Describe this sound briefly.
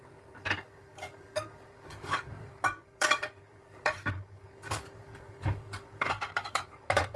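Dishes and pot lids clattering as they are handled and put away into a kitchen cupboard: a long run of irregular clinks and knocks, with a steady faint hum underneath.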